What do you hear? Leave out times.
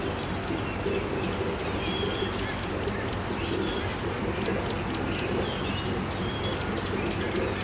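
Aquarium air pumps and filtration running with a steady hum and the hiss of bubbling water, with small birds chirping in the background.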